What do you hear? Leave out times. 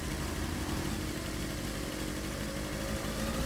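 2002 Honda Hornet 600's inline-four engine idling through its stock exhaust, with quick throttle blips that rise and fall in pitch.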